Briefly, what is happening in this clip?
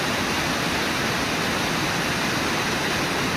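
Brooks River water rushing, a steady, even rush with no breaks.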